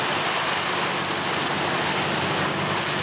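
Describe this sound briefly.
Steady wind and water noise on a boat on open water, with a faint low hum underneath.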